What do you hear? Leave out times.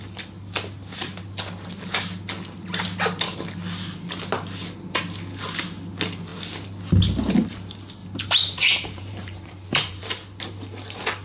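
Rubber wellington boots treading on green grapes in a plastic tub: irregular wet squishes and squelches as the pulp is crushed underfoot, with a couple of heavier thumps where a boot stamps down. A steady low hum runs underneath.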